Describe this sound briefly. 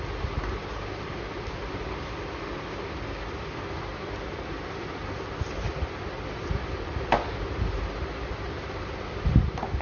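Steady hum of an electric fan running in a small room, with a few sharp clicks and handling noises from scissors and cardboard food boxes being opened.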